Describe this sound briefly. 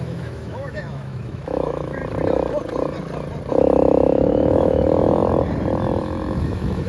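Four-wheeler (ATV) engine running under way, holding a steady pitch for long stretches with brief changes of throttle.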